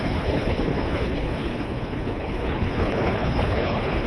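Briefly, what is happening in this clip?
Airflow rushing over the microphone of a camera mounted on a 3.6 m RC glider in flight, with no motor heard.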